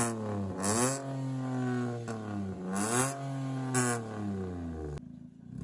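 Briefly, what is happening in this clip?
Suzuki Wagon R's 1.0-litre three-cylinder engine breathing through a freshly fitted straight-pipe exhaust, revved repeatedly, its pitch rising and falling several times.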